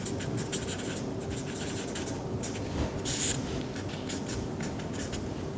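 Felt-tip marker pen writing on paper, faint: a run of short scratchy strokes as letters are written, with a longer, louder stroke a little after two and a half seconds in.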